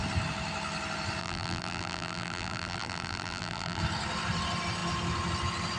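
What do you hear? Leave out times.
Eicher tipper truck's diesel engine running steadily while the hydraulic hoist raises the dump body and the load of fly ash slides out of the rear.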